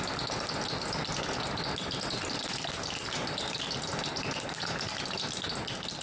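An egg frying in hot oil in a pan, sizzling steadily with many small crackles and pops.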